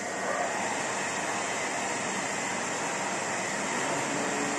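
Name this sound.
offset press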